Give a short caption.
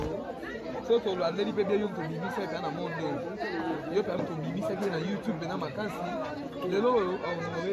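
Speech only: several people talking at once, a woman's voice among them.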